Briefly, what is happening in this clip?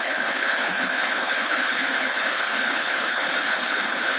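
Router spindle on a home-built CNC mill cutting pink foam, with a shop vacuum sucking up the dust at the bit: a steady, even machine noise with a high whine on top.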